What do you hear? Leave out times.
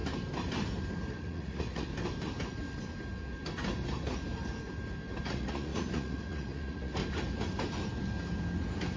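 Freight cars of a passing train rolling over the crossing: a steady heavy rumble with the irregular clatter of wheels over rail joints, and a thin steady high tone over it.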